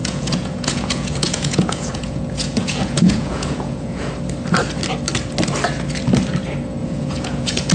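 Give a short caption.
A small fluffy dog and a cat play-fighting on a hardwood floor: scattered scuffles and clicks of paws and claws, with the dog panting.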